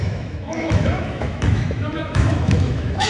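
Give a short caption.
A basketball being dribbled and bounced on a hardwood gym floor during a pickup game, each bounce echoing in the large hall, with players' voices and calls throughout.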